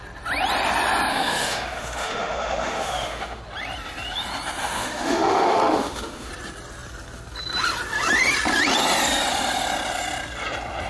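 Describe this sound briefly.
ARRMA Fire Team RC car, its brushless motor whining and its tyres squealing on asphalt as it brakes, turns and accelerates.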